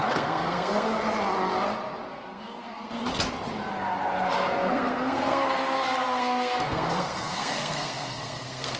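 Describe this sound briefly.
Ken Block's Ford Fiesta gymkhana car, a turbocharged four-cylinder rally car, revving up and down hard while drifting, with tyres squealing and skidding.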